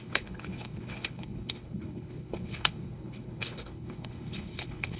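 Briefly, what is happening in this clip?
A sheet of paper being folded by hand into a cootie catcher.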